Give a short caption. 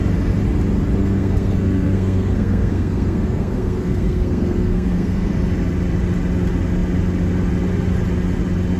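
Car driving at steady speed, heard from inside the cabin: a steady, even low drone of engine and road noise.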